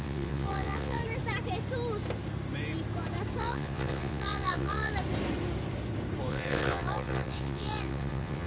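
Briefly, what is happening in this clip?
Small motorhome's engine running with a steady low drone inside the cab while driving in the rain, with indistinct voices over it.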